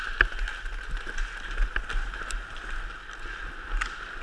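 Low rumble of inline skating across a sport-court floor, with wind buffeting a helmet-mounted camera, and scattered sharp clicks.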